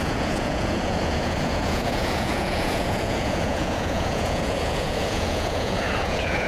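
Steady rush of water pouring out of a drainage culvert.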